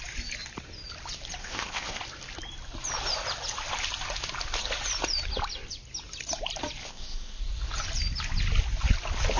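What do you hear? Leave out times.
Shallow muddy water splashing and sloshing in irregular bursts as a child wades through it and snatches at fish by hand, with fish thrashing at the surface.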